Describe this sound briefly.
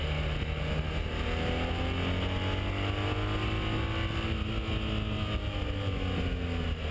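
BMW R1200 boxer-twin motorcycle engine heard from on board while riding down a winding mountain road, its pitch rising and falling several times as the rider rolls on and off the throttle through the bends. Wind rushes over the microphone throughout.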